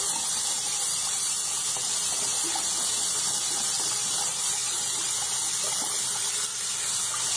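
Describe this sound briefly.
Bathroom sink faucet running steadily, its stream splashing into the basin and onto a wet microfiber cloth.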